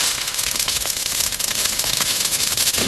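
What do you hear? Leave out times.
Ocean surf: waves breaking and washing up the sand.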